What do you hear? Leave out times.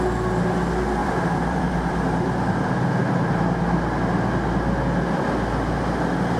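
Class 222 Meridian diesel-electric multiple unit's underfloor diesel engines running steadily at the platform, with a hum of held low tones.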